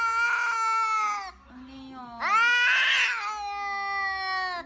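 A cat yowling: two long drawn-out meows, each rising at the start, held, then falling away at the end, with a short lower call between them.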